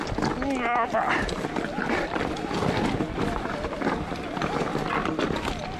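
Electric mountain bike rolling over loose stones on a rocky climb: tyres crunching on rock and the bike rattling with many small irregular knocks. A short wavering voice sound from the rider comes about half a second in.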